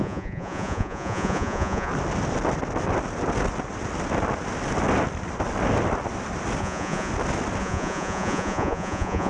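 Wind buffeting an action camera's microphone on a windsurf foil rig at speed, a steady rush that swells and falls in gusts, with water hissing off the foil board.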